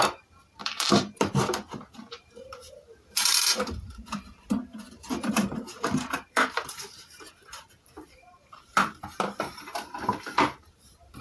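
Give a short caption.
Screwdriver and handling noise on a wooden speaker cabinet: irregular clicks, knocks and scrapes as the back-panel screws come out and the panel is pulled off.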